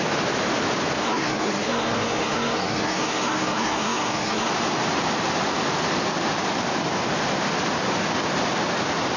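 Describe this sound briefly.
Boyana Waterfall, a mountain waterfall pouring onto rocks: a steady, even rush of falling water that does not change.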